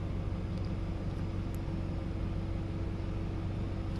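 Steady low mechanical hum with a faint hiss, heard inside a car's cabin.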